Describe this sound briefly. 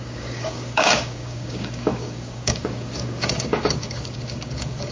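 Hands taking apart an Ultimaker 2+ 3D printer's print head: light clicks and taps of small parts.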